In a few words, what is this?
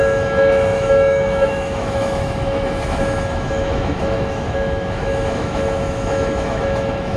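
level crossing bell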